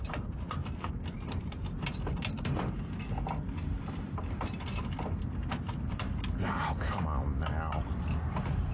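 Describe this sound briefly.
Keys on a ring jangling, with many small metallic clicks, as a euro profile cylinder with its key in is twisted and pushed into a metal gate-lock body. The cylinder binds and won't seat easily.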